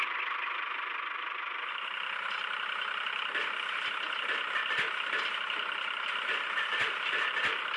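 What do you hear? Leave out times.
A motor running steadily, with scattered clicks and knocks, changing abruptly a few times.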